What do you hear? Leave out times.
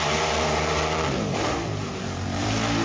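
ATV engine revving hard through deep mud, its pitch climbing and falling again and again as the throttle is worked, with mud spraying off the tires.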